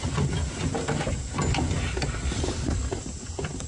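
Handling noise: irregular light knocks, taps and rubbing with a low rumble as the camera is moved about inside the boiler casing. The two loudest knocks come about one and a half seconds in and again near three seconds.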